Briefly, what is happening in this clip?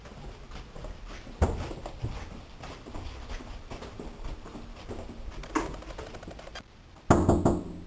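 Footsteps along an indoor hallway with camera handling noise.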